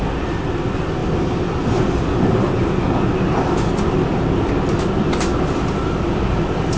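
Stockholm metro train running at speed, heard from inside the passenger car: a steady rumble of wheels on rails with a few sharp clicks, the loudest two in the second half.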